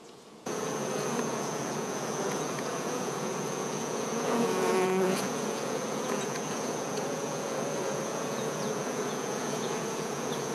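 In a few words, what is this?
honey bee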